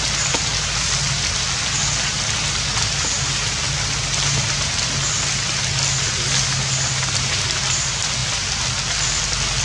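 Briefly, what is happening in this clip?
Steady rain falling, an even hiss without pauses, over a constant low hum.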